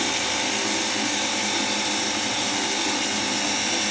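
Cordless battery-powered pressure washer gun running steadily, its motor-driven pump giving a steady whine as the jet sprays into a plastic bucket of water. It has been running for about seven minutes on one battery, which is nearly flat.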